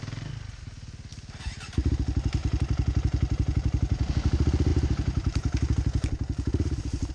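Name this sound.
dirt bike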